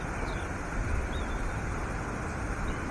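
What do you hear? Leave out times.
Outdoor ambience: low wind rumble on the microphone.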